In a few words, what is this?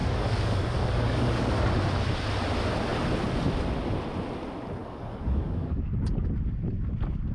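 outboard motor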